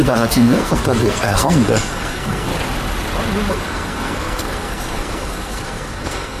Salengro - Marietton, Lyon, France - Place de paris
Market in Place de Paris